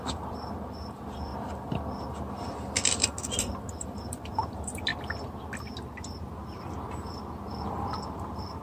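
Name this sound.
cricket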